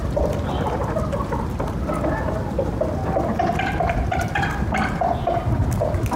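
Backyard chickens clucking in short, repeated calls, with sharp ticks of beaks pecking on a tiled floor that come thickest about halfway through.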